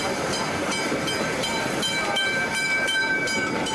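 Railway carriages rolling with steady wheel and running noise while a level-crossing bell rings at about four strikes a second, fading near the end. From about two seconds in, a high steady squeal, typical of wheel flanges on a curve, joins it.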